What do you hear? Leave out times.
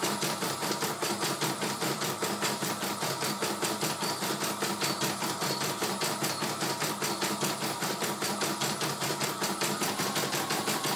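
CNY E900 computerized embroidery machine stitching a design, its needle running in rapid, even strokes as the hoop moves the fabric.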